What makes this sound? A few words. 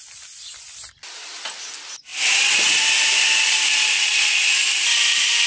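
power hammer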